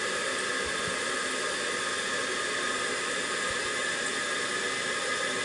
Sound effects > Objects / House appliances
Toilet at 21 Tagish Rd. - Main floor - Kohler
Flush of a Kohler toilet in the main floor bathroom of 21 Tagish Rd. in Whitehorse, Yukon. Recorded on a Zoom H2n using the standard setting for recording toilets north of the 60th parallel: 60-degree stereo.
toilet, toilet-flush, yukon, field-recording